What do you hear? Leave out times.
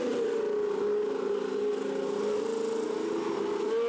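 Suzuki-engined Pro Street drag motorcycle doing a burnout, the engine held at steady high revs while the rear tyre spins.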